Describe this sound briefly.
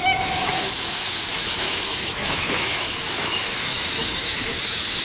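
Narrow-gauge steam locomotive moving slowly along the track, with clanking and sharp clicks from its running gear and wheels on the rail joints.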